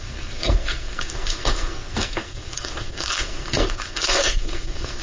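A foil trading card pack being torn open and crinkled, a string of quiet crackles and tearing sounds, loudest about three and a half seconds in, with cards being handled.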